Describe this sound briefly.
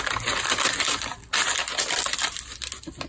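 Tissue paper crinkling and rustling as it is handled and trimmed, in irregular spells with short pauses between.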